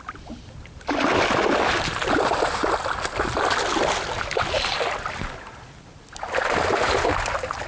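A hooked northern pike thrashing and splashing at the water's surface while being played on a fly rod. It comes in two bouts: the first starts about a second in and lasts some four seconds, and the second begins about six seconds in.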